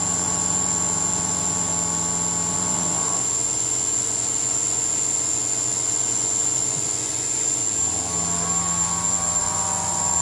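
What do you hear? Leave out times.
CNC machining center face milling 303/304 stainless steel dry with an indexable-insert face mill: a steady machine hum under a constant high whine.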